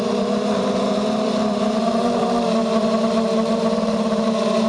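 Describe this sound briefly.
Blade 200 QX quadcopter's electric motors and propellers whining steadily, heard from a GoPro mounted on the copter itself.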